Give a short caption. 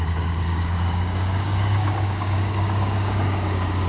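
Heavy diesel engine of a Shantui crawler bulldozer running steadily under load as it pushes soil.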